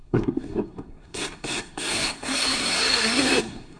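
Cordless drill/driver driving screws. There are a few knocks and short bursts of the motor first, then a longer run of about a second and a half, its whine rising as it spins up and then holding steady.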